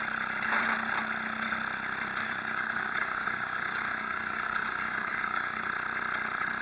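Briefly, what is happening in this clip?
Maytag Model 72 twin-cylinder two-stroke washing-machine engine running steadily, driving a motor bicycle under way, picked up by a small bike-mounted action camera's poor microphone.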